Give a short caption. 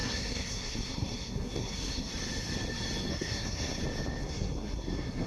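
Netravati Express passenger train running through a curve, heard from an open coach door: a steady rumble of wheels on the rails and rushing air, with faint high wheel squeal tones that come and go as the wheel flanges rub the curved rail.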